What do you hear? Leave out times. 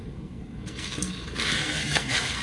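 Paper napkin crinkling and rustling as it is handled.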